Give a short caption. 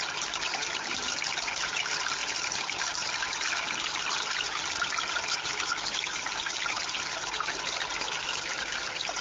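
Concrete-and-natural-stone tabletop water fountain running: water trickling steadily over the stones into its pool, with fine splashes and drips.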